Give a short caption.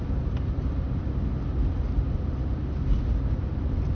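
Steady low rumble of a car driving on an open road, heard from inside the cabin: tyre and road noise with engine hum.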